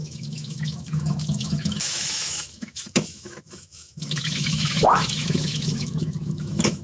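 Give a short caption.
A kitchen tap runs into a stainless steel bowl while hands rub and swish mung beans to wash them.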